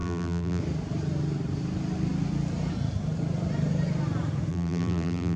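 Steady low rumble of a running engine, with faint indistinct voices.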